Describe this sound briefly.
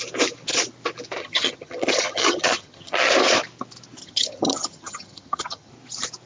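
Plastic-sleeved trading cards being dug out of a cardboard box by hand and handled as a stack, the sleeves rustling and scraping against each other in short, irregular bursts.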